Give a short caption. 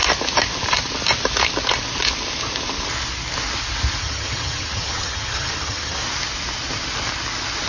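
Diced potatoes and smoked bacon sizzling in a frying pan: a steady hiss that starts and stops abruptly.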